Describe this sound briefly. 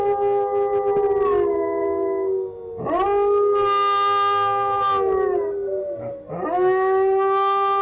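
Five-month-old Northern Inuit dog puppy howling.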